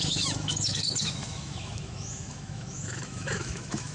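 Baby long-tailed macaque squealing shrilly in the first second or so, then two short rising squeaks about two and three seconds in.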